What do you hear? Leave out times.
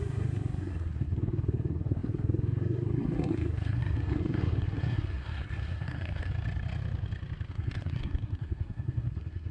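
Honda Big Red ATC 200 three-wheeler's single-cylinder four-stroke engine running under way through tall grass, with vegetable oil as its engine oil and sounding normal.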